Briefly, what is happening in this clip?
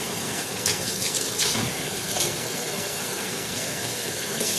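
Kitchen faucet running steadily over a rack of pork spare ribs in a stainless steel sink, the stream breaking on the meat. Short louder splashes come now and then as gloved hands turn and work the ribs under the water.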